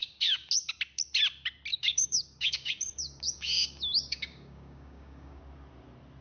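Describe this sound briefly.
Long-tailed shrike singing.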